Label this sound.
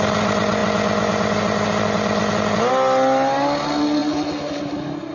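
drag bike engine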